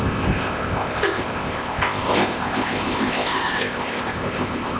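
A car driving slowly over a railway level crossing close by, against steady road-traffic noise.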